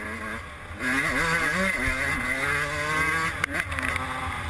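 Yamaha YZ125 single-cylinder two-stroke dirt bike engine revving hard under way. Its pitch repeatedly climbs and drops as the throttle opens and the gears change, and it gets louder about a second in. A sharp knock comes about three and a half seconds in.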